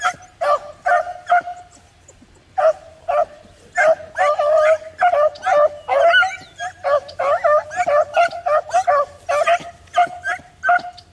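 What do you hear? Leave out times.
Beagles baying as they trail a rabbit's scent line. A few long drawn-out bawls open the sequence.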